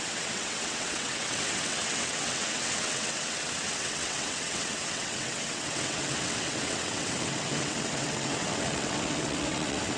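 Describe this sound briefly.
Heavy rain falling steadily as an Indian Railways electric locomotive hauls a passenger train into the platform.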